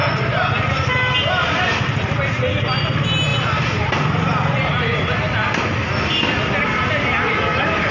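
Indistinct voices of bystanders over steady street and traffic noise.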